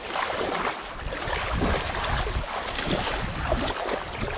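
Wind buffeting the microphone in uneven low gusts, over water sloshing.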